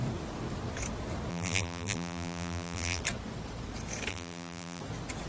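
Scissors snipping through a strip of rhinestone bling trim: a series of faint, short snips at uneven intervals.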